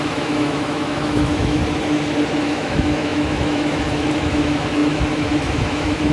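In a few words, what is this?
parakeet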